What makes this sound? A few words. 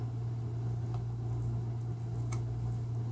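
knife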